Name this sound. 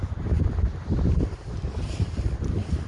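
wind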